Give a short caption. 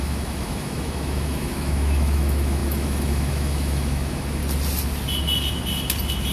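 Steady low outdoor rumble.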